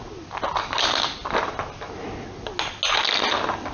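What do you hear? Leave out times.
Steel drill bits handled in a 3D-printed PLA drill holder.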